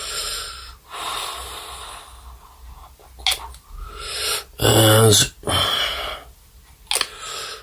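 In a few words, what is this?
breathing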